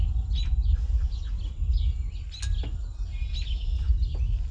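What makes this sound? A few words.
wind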